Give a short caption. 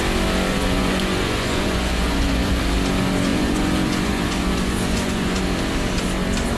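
Urban street traffic: motor vehicle engines running steadily, with a constant low, pitched hum.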